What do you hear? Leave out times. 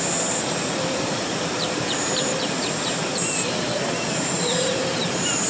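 Outdoor ambience of insects and birds.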